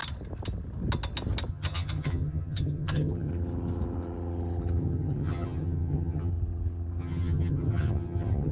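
Clicks, clanks and fabric rustling from climbing the roof-tent ladder, then the steady hum of a motor vehicle's engine idling, which starts about three seconds in and cuts off shortly before the end.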